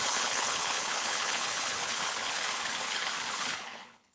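Compressed air hissing loudly from an air blow gun into a plastic bottle, churning the small numbered balls inside. The air cuts off near the end and the hiss fades away quickly.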